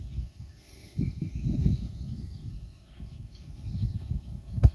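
Wind buffeting the microphone in uneven gusts, with birds chirping faintly in the first second or so. A single sharp click near the end.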